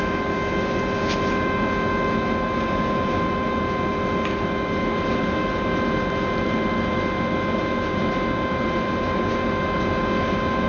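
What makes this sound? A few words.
ship engine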